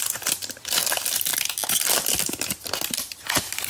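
Foil wrapper of a basketball trading-card pack being torn open and crinkled by hand: a rapid, irregular crackle.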